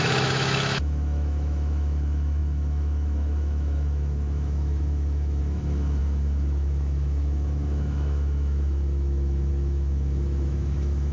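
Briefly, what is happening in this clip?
A run of sharp clicks and knocks.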